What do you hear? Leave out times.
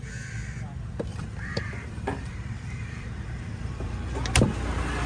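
A large curved fish knife chopping through fish on a wooden chopping block: a handful of sharp chops.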